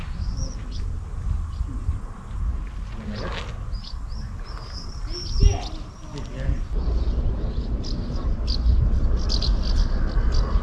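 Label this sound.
birds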